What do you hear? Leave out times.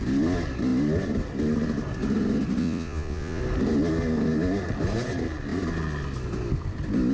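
Yamaha YZ250 two-stroke single-cylinder dirt bike engine under throttle on a trail. The engine revs up and down over and over as the rider rolls on and off the gas.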